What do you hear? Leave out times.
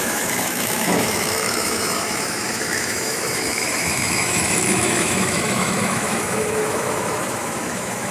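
O-scale model trains running on a layout: a steady whir of motors and gearing with the rattle of wheels over the rails.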